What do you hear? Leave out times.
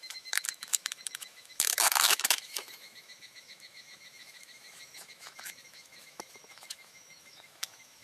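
Insects singing in a summer evening chorus.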